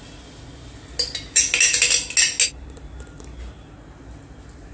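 Metal spoon clinking against a stainless-steel pressure cooker while cream is scraped in and stirred. A quick run of clinks comes about a second in, and one more comes near the end.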